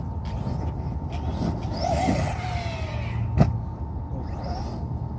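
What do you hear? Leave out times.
Electric RC monster truck (Arrma Nero) driving over dirt, its brushless motor whining.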